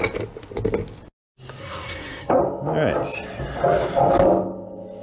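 Metal fuel tank cap parts clinking and tapping as they are handled, then, after a brief cut to silence about a second in, louder clanks and scraping as the cap is fitted onto the steel fuel tank's filler neck.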